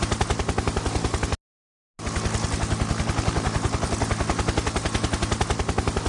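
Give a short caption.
Helicopter rotor chop with a fast, even beat of pulses over a steady engine drone.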